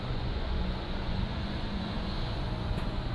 At the airport, An old cleaning staff, Whistling, Traffic Sound